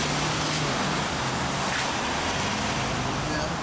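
Indistinct men's voices talking in the background over a steady low rumble, with a single short knock about two seconds in.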